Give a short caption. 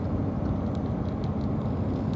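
Steady low outdoor rumble with faint, scattered clicks from cats eating out of plastic food trays.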